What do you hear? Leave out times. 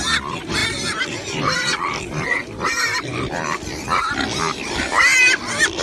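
Flamingos honking.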